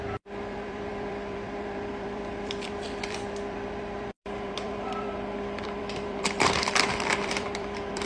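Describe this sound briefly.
Steady electrical hum in a small room, broken by a few brief dropouts.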